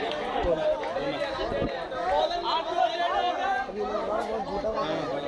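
Several men's voices talking and calling out over one another. Right at the start there is one sharp knock from a cricket bat striking the ball.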